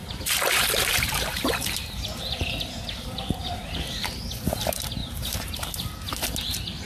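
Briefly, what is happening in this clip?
Hands working fish out of a wet cast net on mud: scattered rustles and small wet clicks.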